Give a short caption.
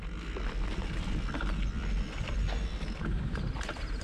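Mountain bike rolling over a rough woodland trail: a steady low rumble with scattered clicks, knocks and rattles from the bike.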